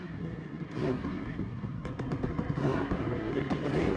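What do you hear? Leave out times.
Montesa Cota 260 trial bike's rebuilt two-stroke single-cylinder engine pulling away in gear and running under load.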